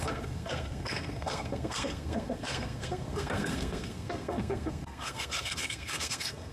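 Knife scraping scales off a whole fish on a wooden chopping stump: a series of scraping strokes, spaced out at first, then quick and close together for the last couple of seconds.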